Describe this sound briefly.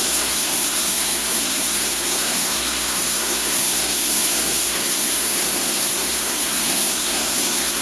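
Pressure washer spraying a soaked wool rug, the jet hissing steadily into the wet pile over a constant pump hum.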